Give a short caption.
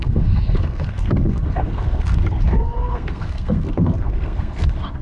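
Kayak paddle strokes splashing and water lapping against a sit-on-top kayak's hull, over a steady low rumble of wind on the microphone.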